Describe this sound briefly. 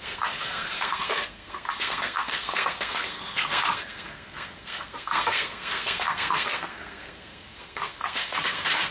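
Rotary cat toy with its wand moving under a nylon fabric cover: irregular rustling and clicking over a faint steady motor whine, with taps as a cat paws at the fabric.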